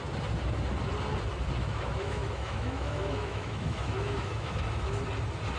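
Tractor running a bale processor that shreds and blows straw bedding across the barn pens: a steady low engine drone under a dense rushing noise of flung straw. Short rising-and-falling tones recur over it about once a second.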